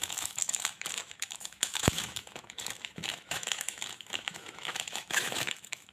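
Plastic wrapper of a Choki Choki chocolate-paste pack crinkling and tearing as it is opened by hand and a pink plastic sticker sachet is pulled out and handled. Irregular crackling throughout, with one sharp tick about one and a half seconds in.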